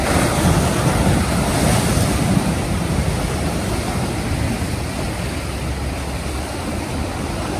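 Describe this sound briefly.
Ocean surf breaking against jagged black lava rock.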